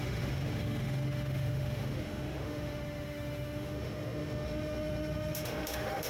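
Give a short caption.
Electric coil-winding machine running with a steady hum, turning a transformer bobbin as wire is wound onto it for a welding machine's coil.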